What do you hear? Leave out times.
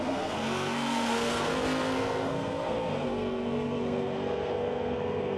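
Outlaw Drag Radial race cars launching side by side and running down the drag strip at full throttle, their engine note climbing and dropping in steps through the gear changes. Two separate passes.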